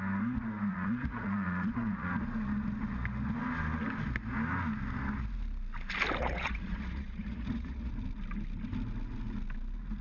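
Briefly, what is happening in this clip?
Kawasaki SXR800 stand-up jet ski's two-stroke twin engine running hard, its pitch rising and falling over and over as the throttle is worked, with a low rumble and the rush of water.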